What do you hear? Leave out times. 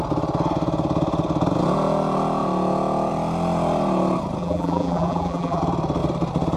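Yamaha WR250F dirt bike's single-cylinder four-stroke engine revving up and down over and over as the throttle is worked over rough, rocky ground.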